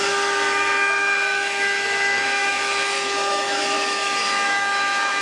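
Spindle motors of an eight-head, four-axis CNC wood router running at speed: a steady whine with several overtones over a continuous hiss, a few higher tones coming in just after the start.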